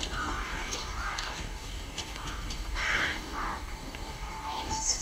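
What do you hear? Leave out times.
Wild birds chirping and singing, short scattered calls.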